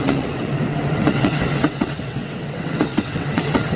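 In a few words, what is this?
train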